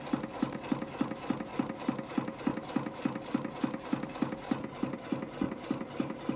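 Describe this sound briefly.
YHM CF Series CNC spring-coiling machine forming compression springs from 0.35 mm wire at about 200 a minute.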